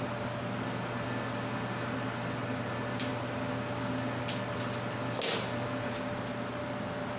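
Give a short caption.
Steady hum of workshop machinery, with a few light clicks from a metal pick worked against the aluminium overdrive housing.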